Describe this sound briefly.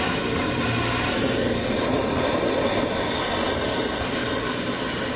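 Handheld gas torch flame hissing steadily into an offset smoker's firebox, lighting charcoal briquettes and lump charcoal. Its tone shifts a few times as the flame is moved.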